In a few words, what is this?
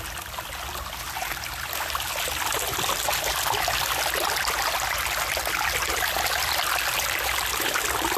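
flowing water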